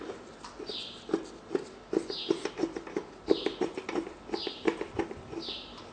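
Gloved hands rubbing and pressing on an air compressor's finned cylinder head, making a busy run of scuffs and light knocks that is thickest in the middle. A bird repeats a short falling call about once a second.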